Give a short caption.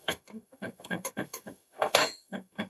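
Steel open-end wrench turning a nut on the fly press ram: a quick, irregular series of metal clicks and clinks as the wrench is worked and refitted on the nut, with a few louder knocks.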